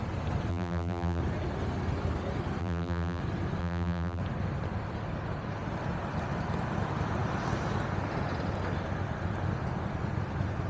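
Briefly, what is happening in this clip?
BMW R1250RT boxer-twin engine idling steadily, with city street traffic around it.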